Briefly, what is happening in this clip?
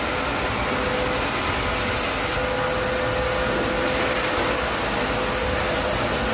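Steady whooshing machine noise with a faint constant whine from shop machinery.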